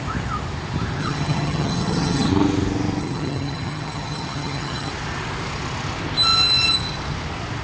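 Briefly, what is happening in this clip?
Dense rush-hour traffic of motorbikes, cars and buses crawling in a jam: a steady hum of many idling and creeping engines.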